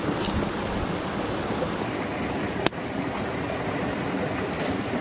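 Steady rushing of running water, like a stream, with one sharp click about two and a half seconds in.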